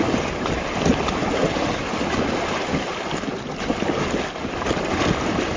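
Fat bike tyres splashing and churning through a shallow, rocky river, over the steady rush of the flowing water, with many small splashes throughout.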